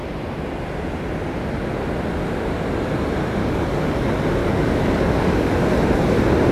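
Snake River whitewater cascading over rocks below the dam, a steady rushing that grows gradually louder.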